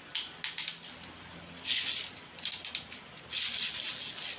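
Plastic airsoft BBs being loaded into a WE Glock 18C gas blowback pistol magazine: a few sharp clicks, and two bursts of rattling BBs, one about one and a half seconds in and a longer one near the end.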